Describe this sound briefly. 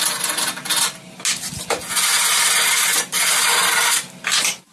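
Metal base plate of a circular saw sliding along an aluminium angle guide on plywood, rubbing and scraping in several strokes with short pauses, the saw not running. A few light knocks of handling come before the first stroke.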